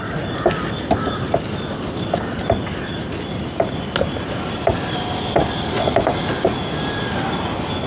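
Knife blade tapping and chopping against a wooden cutting board while raw chicken is cut off the bone: about a dozen short, sharp knocks at an irregular pace.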